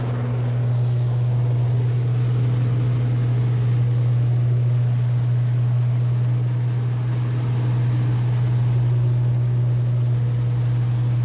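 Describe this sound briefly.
Steady drone of the de Havilland Mosquito's twin Rolls-Royce Merlin V12 engines and propellers at cruise, heard from inside the aircraft, with a strong low hum and air rushing past.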